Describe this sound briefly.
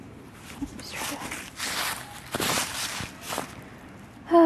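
Dry fallen oak leaves rustling and crunching in several short bursts as they are scooped and brushed aside by hand.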